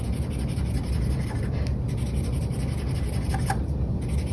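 Green marker scribbling on a paper worksheet: faint, quick back-and-forth colouring strokes, with a few light taps of the tip on the paper.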